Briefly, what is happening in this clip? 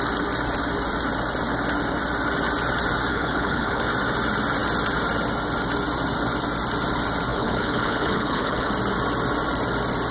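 Two model GP40-2 diesel locomotives pulling a short model freight train along layout track: a steady running hum with many irregular clicks of wheels over the rail joints and turnouts.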